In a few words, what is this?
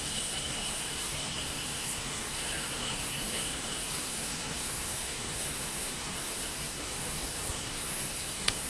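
insects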